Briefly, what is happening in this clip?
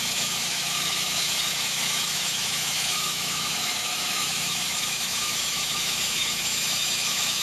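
Core Cut concrete-cutting saw unit running steadily, a loud, even mechanical drone with a hiss over it, cutting through concrete.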